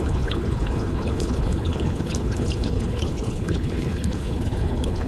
Water: Falls of the Ohio - Falls of the Ohio, Kentucky State Park
Small rock overhang